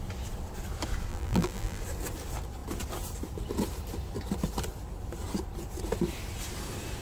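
Box and packaging of new brake discs being handled and opened: scattered light clicks and rustles, with a sharper knock nearly one and a half seconds in and another about five and a half seconds in.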